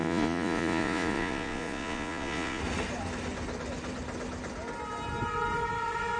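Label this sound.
freight train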